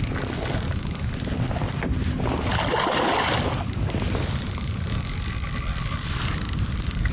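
A small spinning reel buzzing with rapid fine clicks while a fish is played on light tackle, broken about three seconds in by a louder splash of the fish at the surface.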